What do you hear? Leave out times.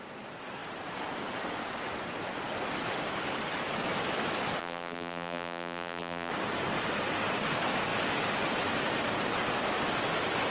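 Ocean waves washing in.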